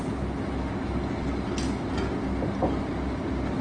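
Heavy diesel engine of a crane running steadily with a low, even throb. A few sharp metallic clinks and one knock just under three seconds in sound over it.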